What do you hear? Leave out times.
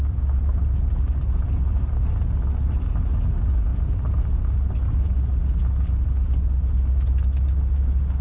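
1973 Datsun 240Z's straight-six engine running under way as a steady low drone, heard from inside the cabin, with tyre noise from the gravel road and a few faint ticks of stones.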